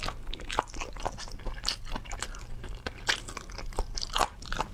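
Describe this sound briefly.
Chewing and biting into braised chicken feet: many short, crunchy clicks and wet mouth sounds from skin and cartilage, without pause.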